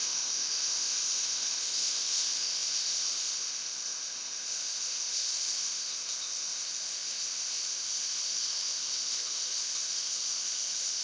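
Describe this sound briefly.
Three-torch oxy-fuel flame cutting head on a CNC gantry cutter hissing steadily as it burns into thick steel.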